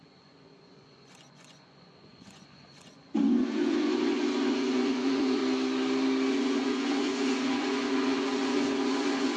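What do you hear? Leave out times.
Union Pacific 844, a 4-8-4 steam locomotive, sounds its steam whistle: a long loud blast of several tones at once that slides briefly up into pitch.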